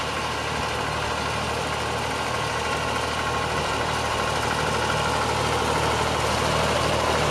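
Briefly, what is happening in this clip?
Vintage Massey Ferguson tractor engine running steadily under load as it pulls a reaper-binder through standing wheat. It grows louder as the tractor approaches.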